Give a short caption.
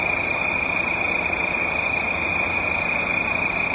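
Crickets singing in a steady chorus, one continuous high trill that does not break, over a faint even background hiss.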